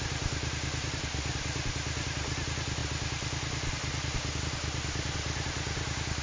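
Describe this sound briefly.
Suzuki SV1000S's 90-degree V-twin running steadily at low revs, idling at a stop.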